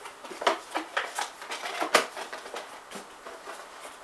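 Irregular handling noises: a quick run of light clicks and rustles, loudest about two seconds in, then a few scattered ticks.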